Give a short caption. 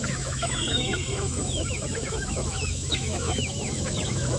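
A flock of free-range chickens clucking continually in many short calls.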